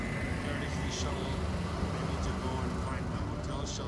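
Steady traffic rumble of cars and shuttle buses running along an airport curb, with faint voices of people nearby and a few short hisses about a second in and near the end.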